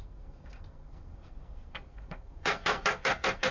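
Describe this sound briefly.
Hammer beating a sheet of tin-can steel flat on a wooden anvil.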